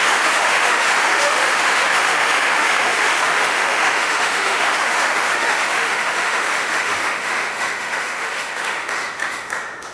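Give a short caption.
Audience applauding a named inductee, a steady dense clapping that swells in right away, holds.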